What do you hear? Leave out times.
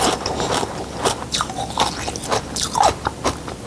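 Ice being bitten and chewed: a run of sharp, crackling crunches at an uneven pace, some much louder than others.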